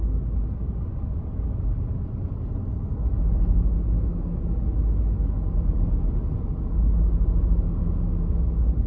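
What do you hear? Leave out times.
Semi-truck's diesel engine running with a steady low rumble, heard inside the cab while creeping along in slow traffic.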